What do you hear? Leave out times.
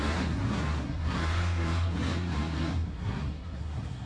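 Monster truck engine revving hard in repeated surges, its pitch rising and falling as the truck accelerates, jumps and stands up on its rear wheels in a sky wheelie.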